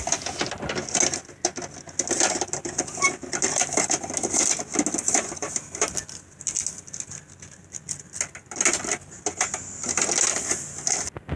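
Small plastic toy figures and a toy truck being handled on a cloth-covered table: irregular clicks, taps and rustling, stopping near the end.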